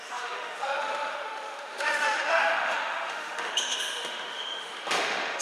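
Futsal game sounds in a reverberant sports hall: players shouting, short high sneaker squeaks on the wooden floor, and the ball thudding off feet, with a sharp kick about five seconds in.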